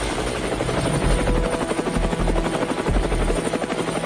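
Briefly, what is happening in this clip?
Helicopter rotor chopping steadily, with deep low thuds a few times.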